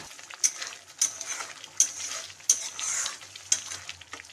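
Metal spoon stirring and scraping thick masala around a metal kadhai, with about six sharp scrapes over a faint frying sizzle, as the masala is fried down in butter.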